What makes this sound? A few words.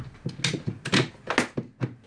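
handling noise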